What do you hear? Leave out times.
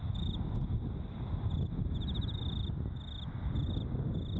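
Insects chirping in short, evenly repeated trills over a steady low rumble.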